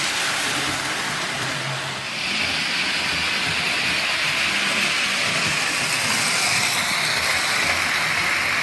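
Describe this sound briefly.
Lionel 2026 model steam locomotive and its passenger cars running around a three-rail O gauge layout: a steady rolling rumble of wheels on track and the locomotive's motor.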